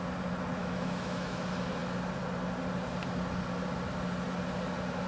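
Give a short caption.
Diesel engine of a stabled Loram rail grinder idling, a steady low hum.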